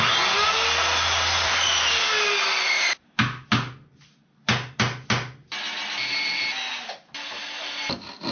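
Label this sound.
power saw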